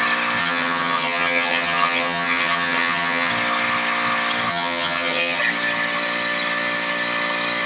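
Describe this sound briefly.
Pressure washer running steadily with a whining tone.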